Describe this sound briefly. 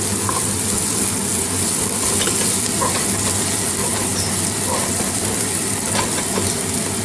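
Sliced onions and ginger sizzling as they sauté in oil in a pot, stirred with a wooden spatula that scrapes and taps the pan now and then, over a steady low hum.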